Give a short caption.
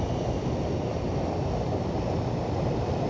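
P-51 Mustang's piston engine running at taxi power, a steady low rumble with a faint high whine that slowly falls in pitch.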